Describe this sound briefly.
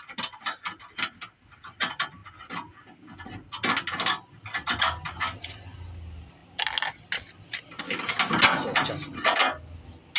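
Hand ratchet wrench clicking in several quick runs with short pauses between them.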